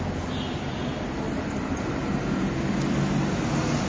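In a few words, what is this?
traffic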